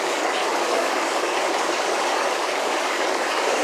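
Aquarium water circulation: a steady, even rush of running and splashing water, with no change in level.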